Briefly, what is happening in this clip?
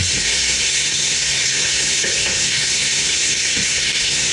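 Steady rain on a window, an even hiss with a few faint scattered drop taps.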